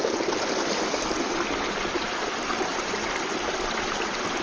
Soundscapes > Nature
Babbling Brook in Fern Canyon Redwoods
A babbling brook stream recorded in Fern Canoyn of the Redwoods on my Tascam D-05
Brook, Stream, Ambient, Natural, Water, Chill, ASMR, Foley, Redwoods, Rushing, Environment, Soothing, Current, Canoyn, Creek, Nature, Ambience